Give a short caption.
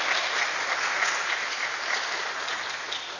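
Audience applauding after a performance.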